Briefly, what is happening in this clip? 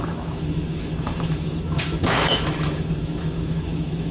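Glass canning jars being filled with thick chocolate syrup through a plastic funnel, with kitchenware clinking against the glass.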